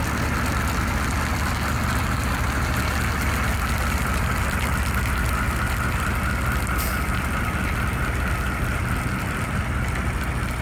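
Diesel engine of a 1979 Ford C-series E-One fire truck idling steadily, with a faint steady high whine above the low rumble.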